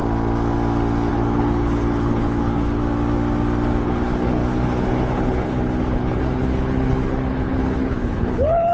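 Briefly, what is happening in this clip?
Motorcycle engine heard from the rider's own bike while under way. It pulls up through the revs.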